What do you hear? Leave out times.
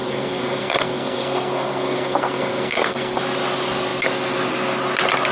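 Workshop handling sounds: about six sharp clicks and knocks, spaced unevenly, over a steady low electrical hum.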